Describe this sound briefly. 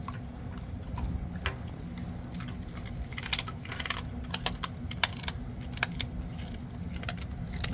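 Steady low drone of a ship's engine.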